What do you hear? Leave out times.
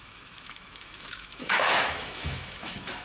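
Small objects handled on a fly-tying desk.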